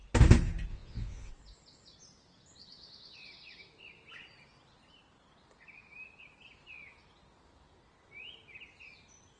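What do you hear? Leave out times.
Small songbirds singing in short, repeated chirping phrases throughout.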